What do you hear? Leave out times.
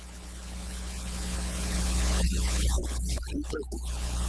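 Electrical mains hum and buzz through a sound system, a steady low drone with a ladder of overtones.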